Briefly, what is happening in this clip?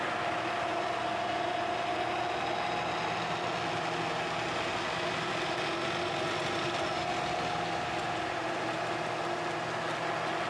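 Alzmetall pillar drill running free, not drilling.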